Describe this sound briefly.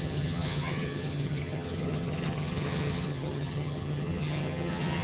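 Steady low engine rumble of road traffic, with men's voices talking at times.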